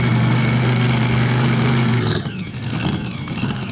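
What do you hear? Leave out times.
Mini rod pulling tractor's supercharged engine idling.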